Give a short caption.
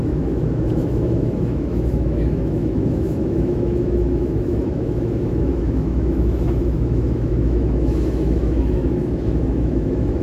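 Vienna U-Bahn SGP Type U11 metro train running slowly through an underground station.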